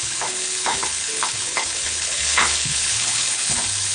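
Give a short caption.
Chopped spring onions sizzling in hot olive oil in a nonstick frying pan as they are stirred with a wooden spoon: a steady sizzle with frequent light clicks of the spoon against the pan.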